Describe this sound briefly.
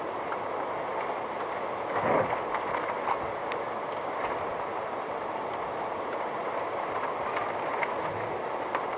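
VW T5 California van creeping along a rough unpaved track at walking pace: tyres crunching over loose gravel and stones, with many irregular clicks and a few louder knocks.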